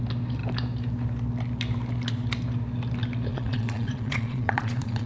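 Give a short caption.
Close-miked chewing of seafood-boil food: wet mouth sounds with scattered small clicks.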